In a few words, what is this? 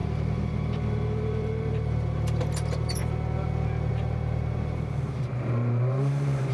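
car engine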